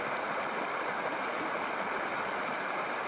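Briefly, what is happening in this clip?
Mountain headwater stream rushing over boulders and small cascades: a steady, even rushing noise.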